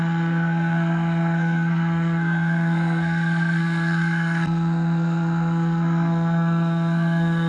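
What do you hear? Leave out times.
CNC milling machine spindle running with an end mill cutting Delrin plastic under flood coolant: a steady pitched hum with overtones over the hiss of coolant and cutting.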